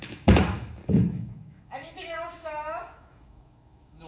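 Two heavy thuds, about half a second and a second in, then a drawn-out, wavering vocal cry lasting about a second.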